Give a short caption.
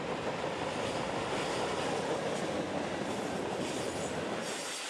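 Freight train cars rolling past close by: steady wheel noise on the rails with a deep rumble.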